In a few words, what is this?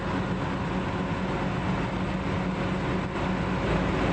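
diesel engine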